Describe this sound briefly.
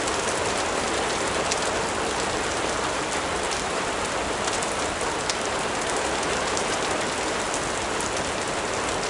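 Gentle rain falling steadily, with the fine crackle of a campfire ticking through it.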